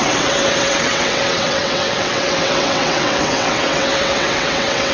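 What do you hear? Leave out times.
Spray gun hissing in repeated passes, over the steady whine and rush of the inflatable paint booth's blowers.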